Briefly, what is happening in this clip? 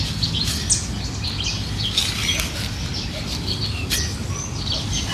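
Small birds chirping in short, scattered calls, with a few sharp knocks and scrapes from a hand trowel digging into clay soil.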